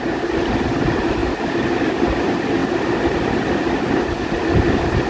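Steady background noise: an even hiss with a faint low hum and no distinct events.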